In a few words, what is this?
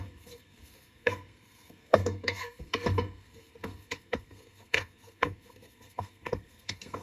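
spatula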